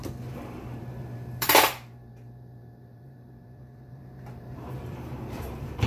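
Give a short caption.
Kitchen handling sounds: scattered clinks and knocks of utensils and containers.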